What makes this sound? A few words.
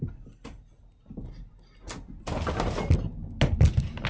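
knocks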